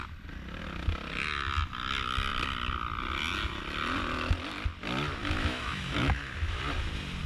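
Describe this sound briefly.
2013 Suzuki RM-Z450's single-cylinder four-stroke engine being ridden hard on a motocross track, revving up and down again and again through the gears.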